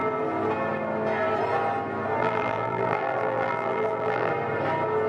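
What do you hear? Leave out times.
Several large church tower bells ringing together in a continuous, overlapping peal, many pitches sounding at once without a pause.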